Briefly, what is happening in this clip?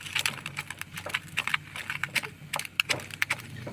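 Wooden spoon knocking and scraping against an aluminium bowl while a moist chopped vegetable mix is stirred, a quick irregular run of small clicks and knocks.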